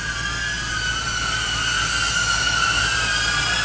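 DJI Avata FPV drone's ducted propellers whining in flight: a high steady whine that wavers slightly in pitch and grows gradually louder as the drone comes in close.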